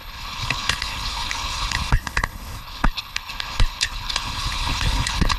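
Rain falling, with loud, irregular sharp taps of drops striking close to the microphone over a faint steady hiss.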